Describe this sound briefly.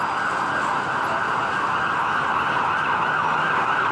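Emergency vehicle siren sweeping up and down in pitch over and over, growing louder.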